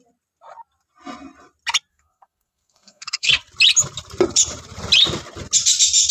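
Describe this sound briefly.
Budgerigars chirping: a few high chirps, a quiet spell, more chirping.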